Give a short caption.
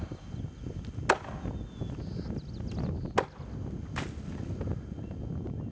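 Axe chopping into a standing log from a springboard.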